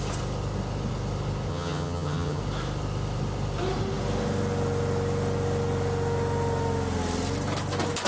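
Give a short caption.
Garden tractor engine running steadily while towing and dumping a loaded cart.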